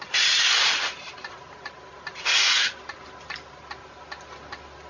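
Two short rubbing scrapes, about half a second in and again about two and a half seconds in, as the styrofoam boat hull is slid across the cutting mat. After them comes faint, even ticking, about two to three ticks a second.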